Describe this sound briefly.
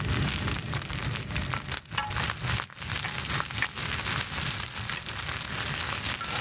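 Kimchi fried rice sizzling on a round griddle, a steady frying hiss.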